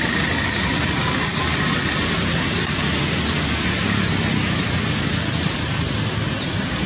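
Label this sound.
outdoor ambience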